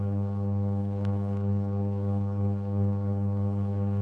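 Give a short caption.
Steady electrical mains hum with a stack of even overtones, unchanging in pitch and level: the newsreel has no recorded soundtrack, so only this hum remains.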